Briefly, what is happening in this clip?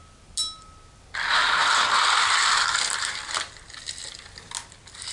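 Potting soil being worked into a ribbed ceramic planter by hand.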